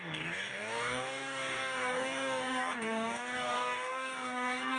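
An engine running at high revs: its pitch wavers, climbs over the first second and then holds steady, dipping briefly about three seconds in before settling again.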